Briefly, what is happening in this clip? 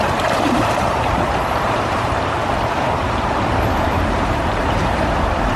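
River water rushing steadily.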